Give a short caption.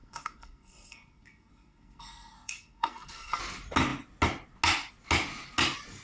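Cooked blue crabs being cracked and picked apart: scattered snaps and clicks of shell.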